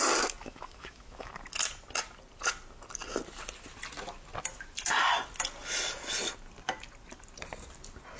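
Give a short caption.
Close-up mouth sounds of a person eating luosifen rice noodles in spicy broth: several long slurps of noodles and broth between short wet chewing clicks.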